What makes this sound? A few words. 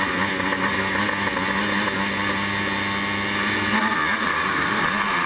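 motorcycle engine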